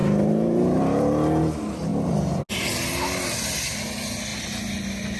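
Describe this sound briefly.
Car engines revving hard again and again as cars are drifted, the pitch climbing and falling with each blip of the throttle.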